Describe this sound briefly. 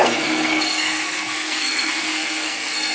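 A few knocks of the plywood sled being set on the saw table.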